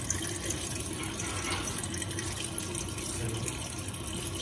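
Kitchen tap running in a steady stream.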